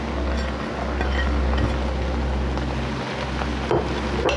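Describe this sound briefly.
Vegetables and noodles sizzling in a pot as they are stir-fried, with a wooden spoon stirring and knocking against the pot now and then in sharp clicks. A steady low hum runs underneath.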